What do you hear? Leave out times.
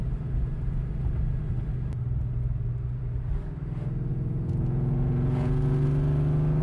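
2004 Mustang GT's 4.6-litre two-valve V8 with a full aftermarket exhaust, heard from inside the cabin while driving.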